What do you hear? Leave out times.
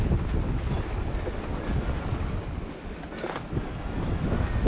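Wind buffeting the microphone in a steady low rumble as a mountain bike rolls over a rough, stony trail, with a couple of brief knocks from the bike along the way.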